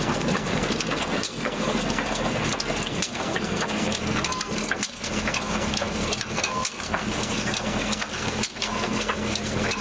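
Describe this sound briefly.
A tractor engine running steadily while it drives a 1985 Hesston 4800 large square baler through the PTO.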